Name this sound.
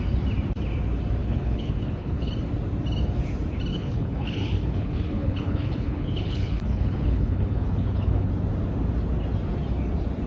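dove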